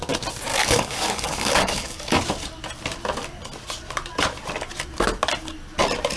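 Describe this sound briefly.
Plastic wrapping crinkling and cardboard trading-card boxes being handled and opened, with several sharp knocks and clicks scattered through.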